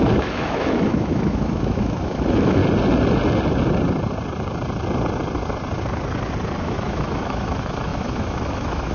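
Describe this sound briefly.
Steady helicopter engine and rotor noise heard from on board, swelling louder a few times.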